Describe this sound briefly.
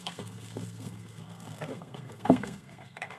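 Hands handling a cardboard trading-card box and its plastic wrap: light rustling and scraping.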